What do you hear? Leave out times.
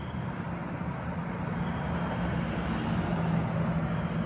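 Heavy diesel trucks' engines running as they drive past, a steady low drone.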